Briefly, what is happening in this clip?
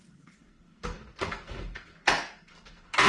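Personal bullet-style blender grinding a spice paste: after a few clattering knocks as the jar is handled and set on the base.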